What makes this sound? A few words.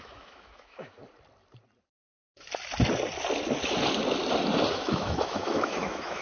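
swimming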